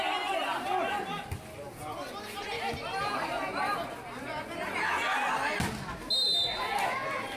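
Players and onlookers chattering and shouting during a volleyball rally. About five and a half seconds in comes one sharp smack of the ball, followed at once by a short blast of the referee's whistle.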